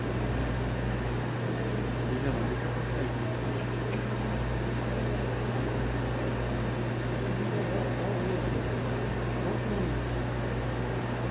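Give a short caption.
A steady low electrical hum, unchanging throughout, with a deeper rumble beneath it.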